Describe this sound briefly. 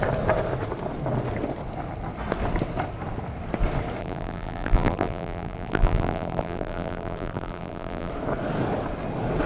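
Longboard wheels rolling over tarmac: a steady rumble, broken by sharp knocks several times.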